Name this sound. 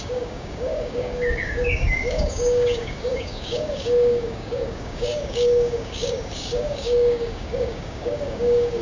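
bird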